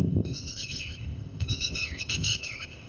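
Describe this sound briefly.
Red-wattled lapwings giving repeated sharp alarm calls in quick series, each note falling in pitch, as they circle over their chicks on the ground.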